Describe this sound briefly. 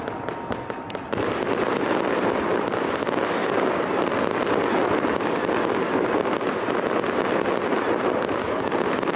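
Aerial firework shells bursting in a continuous barrage: a dense rumble of bangs and crackles.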